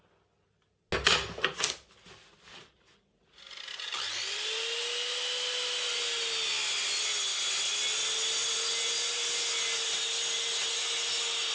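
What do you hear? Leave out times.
A burst of loud knocks and clunks.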